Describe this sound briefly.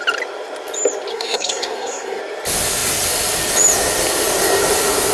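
Dyson Airwrap with the smoothing brush attachment blowing air.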